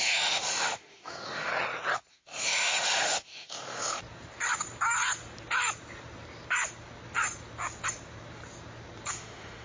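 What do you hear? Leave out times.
Honey badger vocalising.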